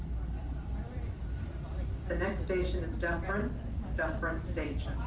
Soundscapes > Urban
TTC Subway Line 2 Ambience - Dufferin to Ossington
TTC Subway train ride from Dufferin to Ossington. Ambience, including next station announcements. Recorded with iPhone 14 Pro Max, on September 13 2025.
ambience, announcement, subway, toronto, transit, ttc, voices